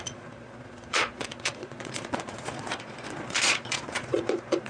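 Hand tools on the oil pan bolts of a Detroit Diesel 3-53 engine: a sharp metal clank about a second in, then a ratchet wrench clicking in quick strokes near the end as the pan bolts are loosened.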